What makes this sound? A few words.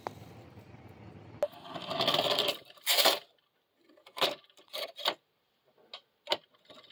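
model coal tipple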